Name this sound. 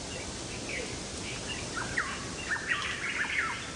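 bird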